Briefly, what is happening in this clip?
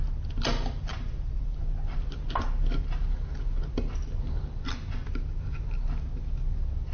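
Small clicks and taps of a precision screwdriver, a tiny screw and the plastic and metal parts of a smart-home touch panel being handled during disassembly, scattered and irregular.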